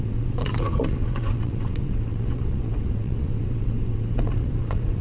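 Hands working a car radio unit apart on a bench, with plastic and metal clicks. There is a short cluster of them about a second in and a few faint ticks later, over a steady low hum.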